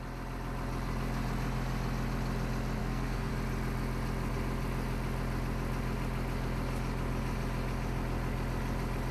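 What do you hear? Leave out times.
1996 Blue Bird school bus engine idling steadily, heard from the driver's seat inside the bus.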